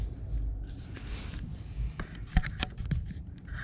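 A protective sticker being peeled and rubbed off a new GoPro Hero 7 Black action camera while it is handled out of its packaging. There is scratchy rustling, then a few sharp clicks about two and a half seconds in.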